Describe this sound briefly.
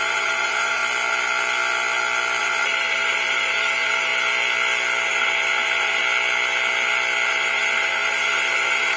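Cordless battery-powered portable tire inflator running steadily, a whine made of several fixed tones as its small compressor pumps air into a large truck tire.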